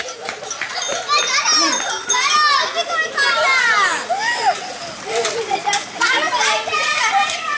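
Children shouting and calling out excitedly during play, high-pitched voices rising and falling and overlapping, with a few sharp clicks among them.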